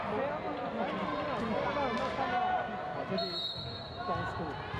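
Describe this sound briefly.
Indoor volleyball rally: a volleyball being struck and hitting the court again and again, with players and spectators shouting and short high squeaks scattered through, echoing in a large sports hall.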